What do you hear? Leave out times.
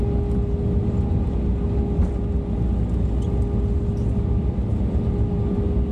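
Airbus A320 cabin noise during the landing roll-out: a loud, steady rumble of engines and wheels on the runway, with a steady hum running through it.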